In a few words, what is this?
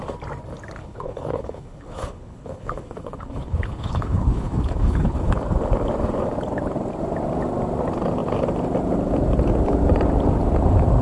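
boat motor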